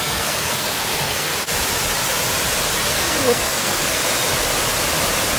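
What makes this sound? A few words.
stream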